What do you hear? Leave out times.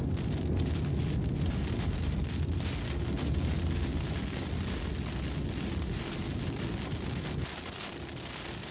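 Heavy rain hitting a car's windshield and roof, heard from inside the moving car, over a steady low rumble of road and engine noise.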